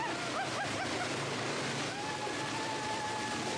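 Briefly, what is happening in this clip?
Quad bikes driving through a shallow rocky river: water splashing and rushing around the wheels over the running ATV engines.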